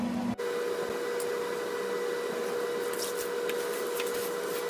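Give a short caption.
Warm rinse water sizzling and bubbling on a hot flat-top grill plate, with a squeegee and scrub pad scraping and clicking across the steel.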